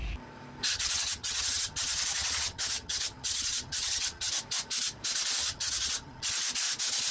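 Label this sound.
spray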